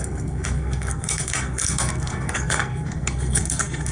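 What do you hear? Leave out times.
Small knife working at the wrapping of a small box of screws to open it: a run of irregular scratching, crackling clicks, over a low steady hum.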